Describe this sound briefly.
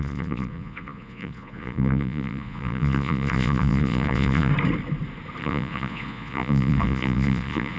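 Wind buffeting the microphone and water rushing and splashing along the hull of a Musto Performance Skiff sailing fast in gusty wind.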